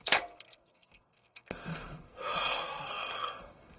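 Unlocking a bicycle's frame lock by the rear wheel: a sharp metallic snap about a third of a second in as the lock springs open, then smaller clicks and keys jangling. Near the end comes a second or so of rustling as the bike is handled.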